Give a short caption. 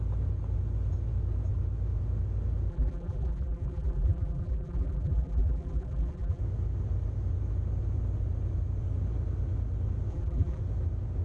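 Steady low rumble of a semi truck's diesel engine and road noise inside the cab while it cruises at highway speed.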